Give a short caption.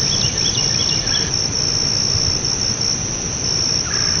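Insect chorus: a steady high-pitched buzz with a rapid, even chirping pulse running through it. Shorter, lower trills come and go several times over it.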